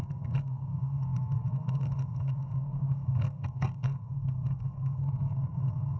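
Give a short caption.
Longboard wheels rolling on an asphalt path, heard from a camera on the deck: a steady low rumble with many sharp clicks and knocks from bumps in the surface.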